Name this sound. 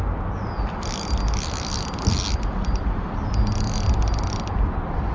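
fishing reel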